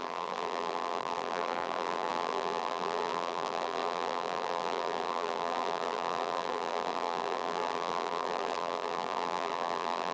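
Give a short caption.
Blown plastic film extrusion line running: a loud, steady mechanical whir with several steady tones in it.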